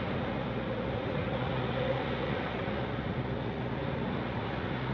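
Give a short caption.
Manual metal lathe running under cut, its tool turning a steel workpiece: a steady machine drone with the noise of the cut.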